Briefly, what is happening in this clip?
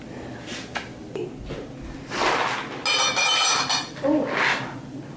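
Household handling noises: rustling and light knocks.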